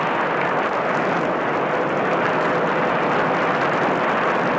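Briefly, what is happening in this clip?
Steady loud roar of rushing whitewater.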